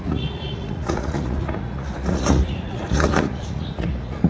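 A few scattered knocks and scrapes as plastic tank-nipple fittings are handled and screwed tight on a water tank, over a steady low rumble.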